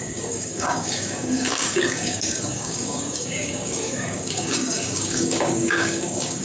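Water poured from a plastic bottle into a steel bowl of flour and egg, faint, while a spoon stirs the mix and clicks against the bowl a few times, most sharply near the end.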